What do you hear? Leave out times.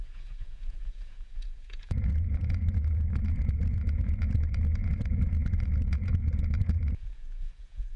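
Mountain bike rolling fast over a dirt singletrack, heard on an action camera as wind buffeting and trail rumble.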